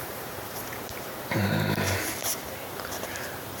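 Mostly quiet room tone, broken about one and a half seconds in by a brief low voiced sound, like a murmured "hmm". A couple of faint clicks come before and after it.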